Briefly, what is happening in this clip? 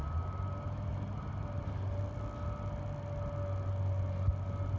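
Heavy construction machinery running with a steady low engine rumble.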